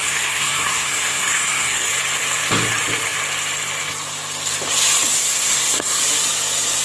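Ginger-garlic paste and blended tomato sizzling hard in hot oil with browned onions in a metal pot as they are stirred with a wooden spoon: a steady, loud frying hiss, with a couple of sharp knocks about two and a half and five and a half seconds in.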